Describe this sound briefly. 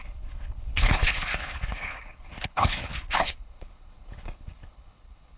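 Close rustling and scraping as a dog is petted and moves about on grass.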